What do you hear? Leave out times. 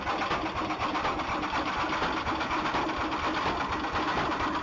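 Single-cylinder hit-and-miss stationary engine running loudly and steadily, its rapid rhythm continuing unbroken.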